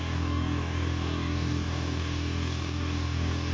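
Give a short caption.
Mercury 3.5 hp four-stroke outboard running steadily under way, its pitch holding level throughout.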